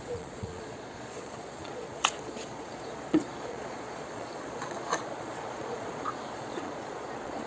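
A plastic oil bottle set down on paving stones: a light knock about three seconds in, with a few fainter clicks around it, over a quiet background with a faint on-and-off tone.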